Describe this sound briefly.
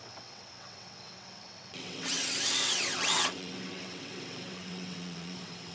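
Cordless drill driving a deck screw into wood.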